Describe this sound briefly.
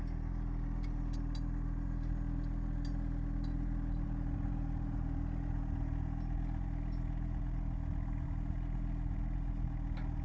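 John Deere 1025R compact tractor's three-cylinder diesel engine running at a steady speed as it drives and works its front loader, with a few faint knocks.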